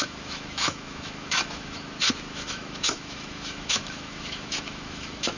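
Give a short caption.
Bricklaying with a metal trowel.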